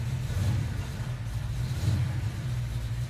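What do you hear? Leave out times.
Freshly rebuilt Pontiac V8, a 400 stroked to 470 cubic inches, running at low revs as the car pulls away, heard from inside the cabin. A steady low rumble that swells and eases a few times.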